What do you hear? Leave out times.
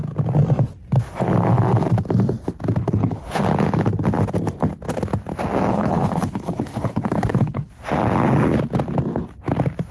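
Boots crunching on packed, crusty snow.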